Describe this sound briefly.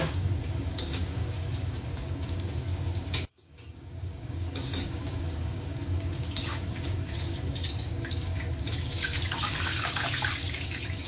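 Battered chicken pieces deep-frying in a wok of hot oil: steady sizzling over a low rumble, with occasional pops.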